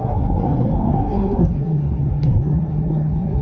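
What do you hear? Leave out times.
Renault Mégane RS Trophy's turbocharged four-cylinder engine pulling hard, heard from inside the cabin over tyre and road noise.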